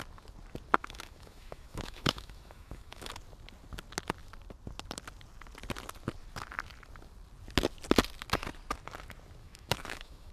path of seasons, meadow, piramida - frozen snow, paper
winter, snow, ice, trees breaking, train ...
Maribor, Slovenia, 3 February 2014, ~17:00